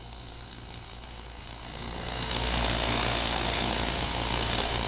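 Water splashing and churning in an inflatable above-ground pool as several children drop into it together, a wash of noise that builds about two seconds in and then stays steady.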